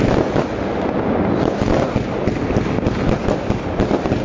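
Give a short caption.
Sirius consumer firework battery (cake) firing: a continuous stream of shots and dense rapid pops and crackles from the bursting stars, with no pause.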